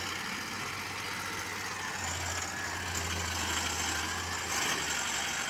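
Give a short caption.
Mahindra Arjun Novo 605 DI tractor's diesel engine running steadily under load as the tractor tries to pull its trolley out of deep mud with its wheels slipping.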